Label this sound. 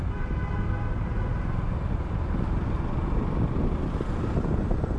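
vehicle horn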